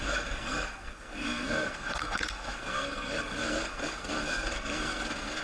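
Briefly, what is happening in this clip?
Yamaha WR200 two-stroke trail bike's engine, revving up and down as the bike climbs a rocky, muddy lane.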